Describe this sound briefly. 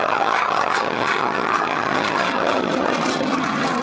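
Saab JAS 39 Gripen fighter's single Volvo RM12 turbofan roaring loudly in a display pass.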